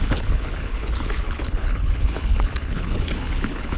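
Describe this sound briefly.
Mountain bike descending a dirt singletrack at speed, heard from a chest-mounted camera: a steady rumble of tyres on the trail and wind on the microphone, with frequent knocks and rattles as the bike goes over bumps.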